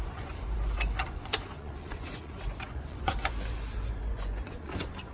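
Key and knob of a motel room door lock being turned and rattled, giving scattered metallic clicks; the lock keeps spinning without catching, which the guests take for a broken lock. A low rumble runs underneath and fades about three-quarters of the way in.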